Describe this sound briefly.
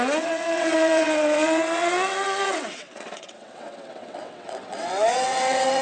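Drag-racing snowmobile and motorcycle engines at the starting line, revved up and down.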